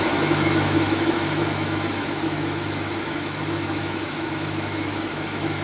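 Steady whirring noise like a fan or small motor, loudest at the start and easing off slightly, over a low electrical hum.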